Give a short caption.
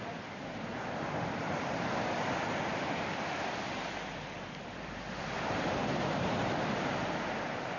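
Ocean surf breaking and washing up the shore.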